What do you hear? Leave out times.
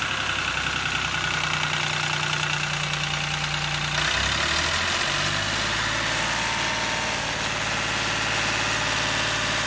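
Lister ST3 three-cylinder air-cooled diesel engine running steadily, not long after starting.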